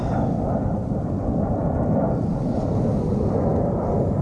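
Wind buffeting the microphone, a steady, loud low rumble.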